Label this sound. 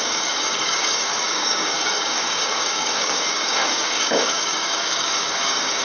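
hiss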